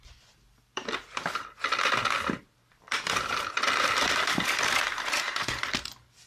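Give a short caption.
Panasonic MC-E62 cylinder vacuum cleaner's cord rewind reeling the mains cord in, a rattling whirr in several bursts as the rewind pedal is pressed and released.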